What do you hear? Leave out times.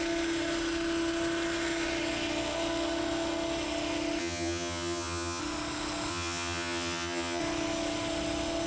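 Thunder Tiger Innovator MD 530 radio-controlled model helicopter hovering: a steady whine from its motor and rotors.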